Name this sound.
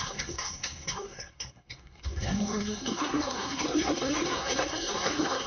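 wind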